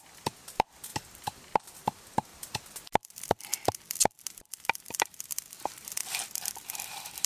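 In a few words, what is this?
knife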